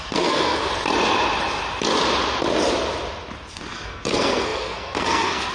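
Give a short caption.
Tennis rally.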